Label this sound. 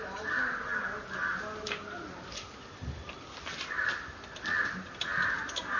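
crow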